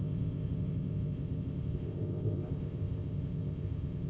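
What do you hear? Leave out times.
Steady electrical hum and low rumble with a buzz of many evenly spaced steady tones.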